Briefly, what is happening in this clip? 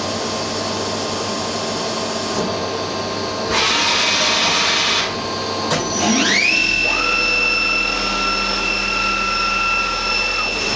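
Johnford HMC500 horizontal machining centre running with a steady hum and two bursts of hiss.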